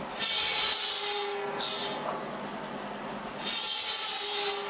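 Tractor-driven buzz saw, a large circular blade, cutting through wooden boards: two loud cuts about three seconds apart, each lasting about a second. Under them the 1955 Ford 800 tractor's engine and the spinning blade run with a steady hum.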